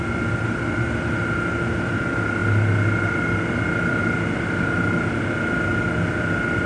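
A steady hum with a high, slightly wavering whistle-like tone over a low rumble that swells briefly about two and a half seconds in. It is the sound presented as an unexplained noise in the empty metro station.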